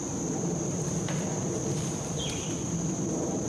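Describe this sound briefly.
A steady high-pitched insect drone.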